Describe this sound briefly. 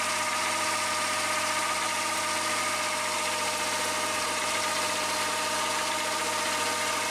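Chinese mini lathe starting up.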